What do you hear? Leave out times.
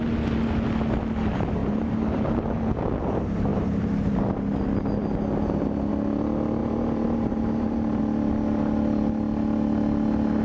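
Can-Am Renegade 850 XXC quad's Rotax V-twin running through a Yoshimura aftermarket exhaust under way.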